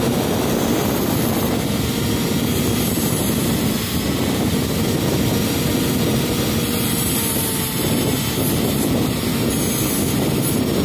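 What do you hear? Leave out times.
A handheld rotary grinder with a small cutting disc grinds new teeth into the worn splines of a motorcycle engine's sprocket shaft.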